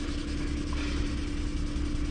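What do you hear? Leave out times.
Sponge applicator rubbing liquid polishing compound onto a painted car door sill to polish out a light scratch, a few soft swishes. A steady low hum and rumble runs underneath.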